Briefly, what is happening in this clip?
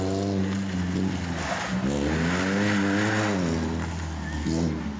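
Rally car engine revving hard as the car accelerates through the gears, the pitch climbing and dropping back at each shift several times over, with tyre noise on the loose surface.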